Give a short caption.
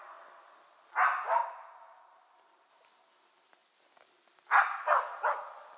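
A laika hunting dog barking out of sight, about ten sharp barks in clusters of one to three, each ringing on in a long echo among the trees.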